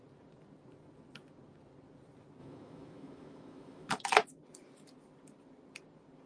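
Craft supplies being handled on a desk: a brief clatter of hard clicks a little past three and a half seconds in, with a few faint single taps before and after it.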